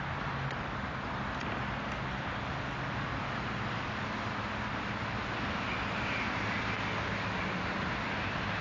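Steady hum of road traffic with a low engine drone, and two brief sharp clicks within the first two seconds.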